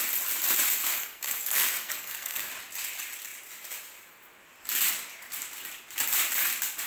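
Clear plastic packaging crinkling and rustling as it is handled and opened, with a brief lull about three and a half seconds in before the crinkling starts again.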